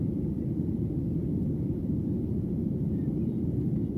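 Steady low roar inside the cabin of a Boeing 737-700 in flight: the noise of its CFM56-7B engines and the air rushing past the fuselage, with no change in pitch or level.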